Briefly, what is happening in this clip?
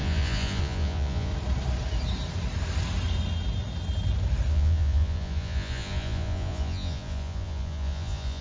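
Engine and road rumble of a moving vehicle heard from inside its cab, steady and low.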